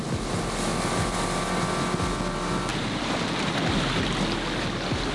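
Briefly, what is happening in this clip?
Boat's outboard motor running at a steady pitch as the boat speeds across the water, with spray and wind.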